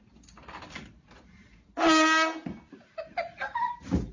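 A trumpet blasts one loud, sustained note for about half a second, about two seconds in. A few short, higher sounds follow, then a low thud a little after four seconds as a child falls onto the carpeted floor.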